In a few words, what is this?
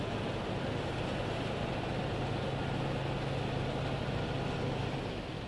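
diesel engine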